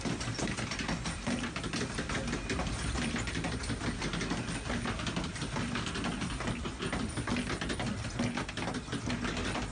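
Log flume boat being hauled up the lift hill: the lift mechanism clatters with a rapid, irregular run of clicks over a steady low rumble.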